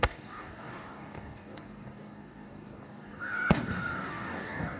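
Aerial firework shells bursting: a sharp bang about a quarter second in, then a louder one near the end, followed by a drawn-out sound that slowly falls in pitch. The shells are 4-gō (about 12 cm) changing-colour peony shells.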